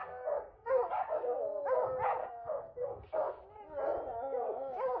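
A pack of hunting dogs barking and baying at the foot of a tree, several voices overlapping in short barks and longer howling bawls. This is tree barking: the dogs are holding a mountain lion they have treed.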